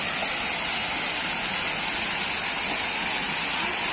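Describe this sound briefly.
Waterfall pouring down a rock face: a steady, even rush of falling water that does not change.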